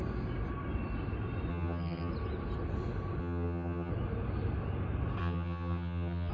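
Steady low rumble of outdoor background noise.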